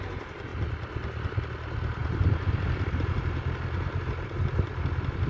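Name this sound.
tractor engine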